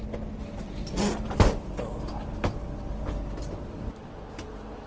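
Steady hum of a stopped Renfe Alvia carriage, with scattered footsteps and knocks from luggage as a passenger walks down the aisle. One sharp thump comes about one and a half seconds in.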